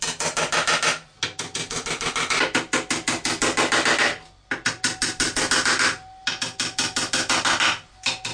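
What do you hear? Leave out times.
Bursts of quick hammer strikes on wood, driving small pins into a bench rail, with short pauses between bursts.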